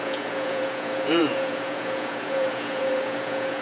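Steady hum of refrigerated drink coolers, with a man's short 'mmm' of approval about a second in.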